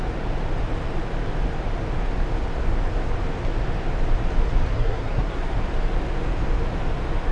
Soundscapes > Urban
Subject : Date YMD : 2025 August 11 Early morning : Location : Albi 81000 Tarn Occitanie France. NT5 with a omni capsule (NT5-o). Weather : 24°c ish 60% humidity clear sky, little to no wind (said 10km/h, most locations I was was shielded) Processing : Trimmed and normalised in Audacity.